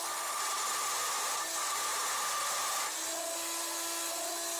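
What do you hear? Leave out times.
Countersink bit chattering in a drill press as it cuts into a metal lathe way. It is a loud, harsh, ringing whine that sounds terrible, and its pitch flips between a higher and a lower tone several times. The drill press has a lot of wobble in its bushings.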